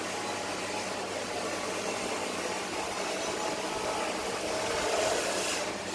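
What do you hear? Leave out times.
Steady hum and hiss of a CNC laser cutting machine running, with a few brief sharp knocks.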